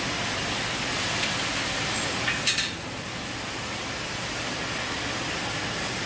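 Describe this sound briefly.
Steady loud workshop machinery noise with a constant low hum.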